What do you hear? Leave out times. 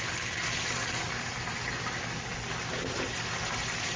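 Chicken frying in hot oil in a skillet: a steady crackling sizzle.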